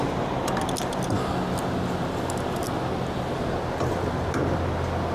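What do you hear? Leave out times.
A ratchet wrench tightening the bolts of a control-cable pulley bracket on an aircraft bulkhead: scattered sharp metallic clicks and clinks.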